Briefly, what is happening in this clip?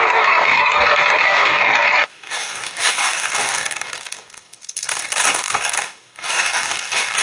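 Many small plastic balls clattering without a break as they roll around the bowls and chutes of a plastic marble run.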